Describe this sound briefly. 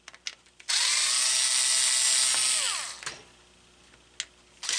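Cordless electric screwdriver backing screws out of a fan's control circuit board.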